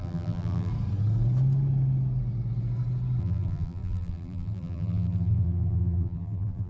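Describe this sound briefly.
Chevrolet Camaro ZL1's supercharged V8 heard from inside the cabin.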